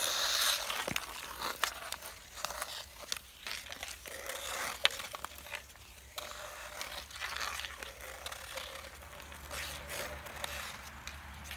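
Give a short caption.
Ice skate blades scraping and carving across the clear ice of a frozen pond, with scattered sharp clicks through the scraping.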